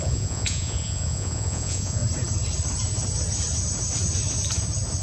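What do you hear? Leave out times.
Insects calling.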